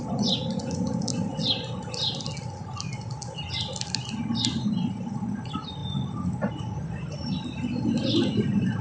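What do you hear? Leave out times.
Small songbirds at a feeder chirping.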